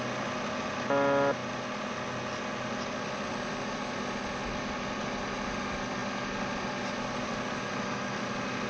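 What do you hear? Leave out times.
RC race boat's motor running steadily, with hardly any change in pitch.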